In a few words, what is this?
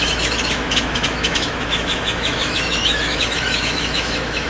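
bird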